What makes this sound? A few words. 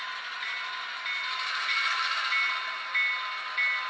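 model train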